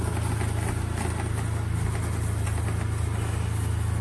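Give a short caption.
Polaris XP 1000 Crew side-by-side's twin-cylinder engine running steadily while the vehicle moves, heard from inside the cab as an even low drone.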